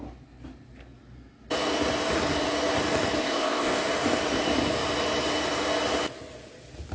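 Kenwood electric mixer switched on about a second in. Its motor runs with a steady hum as the beaters mix grated carrot into cake batter, and it is switched off near the end.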